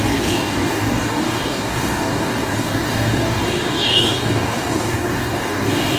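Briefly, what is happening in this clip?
Busy city street traffic: engines running and vehicles passing.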